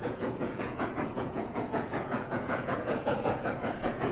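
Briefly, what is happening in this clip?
A 1917 Baldwin 2-8-0 steam locomotive working along the line toward the listener, its exhaust chuffing in a quick, even beat. The sound grows steadily louder as it approaches.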